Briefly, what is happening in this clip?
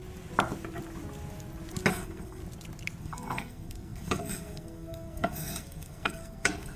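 Chef's knife chopping bell pepper strips on an end-grain wooden cutting board.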